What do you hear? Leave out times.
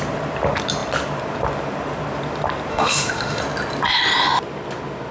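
Close-miked eating of clam kalguksu.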